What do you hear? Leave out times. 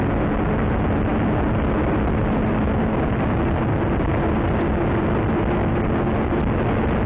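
Snowmobile engine running steadily as the sled travels along a snow trail, with wind rushing over the microphone.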